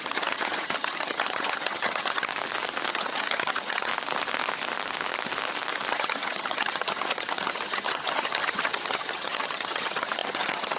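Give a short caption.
Steady rain, with many separate drops clicking sharply on a hard surface in a dense, even crackle.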